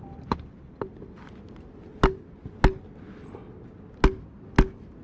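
Unsharpened Ultra Natura camp hatchet striking the top of a split piece of firewood: two light taps, then five hard knocks, each with a brief ring. The blade has no real edge straight from the box, so it glances off rather than biting into the wood.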